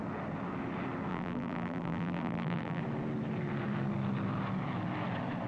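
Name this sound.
propeller aircraft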